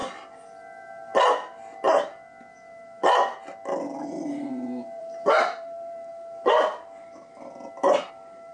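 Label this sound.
dog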